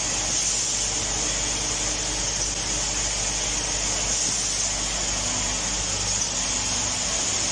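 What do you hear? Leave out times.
Automatic plastic pants-hanger clip assembling machine and its conveyor belt running: a steady hiss over a low hum.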